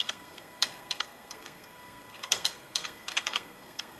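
Typing on a computer keyboard: sharp key clicks in uneven clusters, the busiest run of keystrokes about two and a half to three and a half seconds in.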